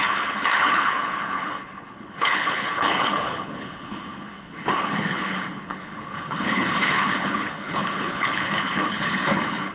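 Ice hockey skate blades scraping and carving on rink ice in repeated sudden bursts that each fade over about a second, with a few sharp clacks from sticks and puck as play crowds the net near the end.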